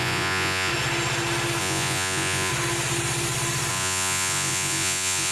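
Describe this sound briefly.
BNSF oil train on an upgrade.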